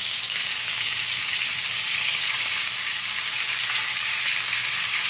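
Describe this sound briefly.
Raw chicken pieces sizzling steadily in hot oil with browned onions in an aluminium kadai, stirred with a metal ladle that gives a few faint scrapes.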